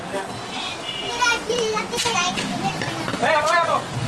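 Four sharp knocks in the second half, a butcher's cleaver striking a wooden chopping block, with voices talking in the background.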